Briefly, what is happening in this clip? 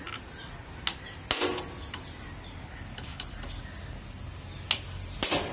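Sharp metallic clicks and clinks of a socket wrench being worked on the clutch centre nut of a Bajaj CT100 motorcycle, coming irregularly, a few at a time, over a low steady hum.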